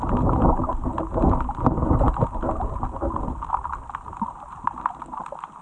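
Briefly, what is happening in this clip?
Muffled underwater noise picked up by a submerged camera: a dense low rumble of water movement with faint knocks and a low hum.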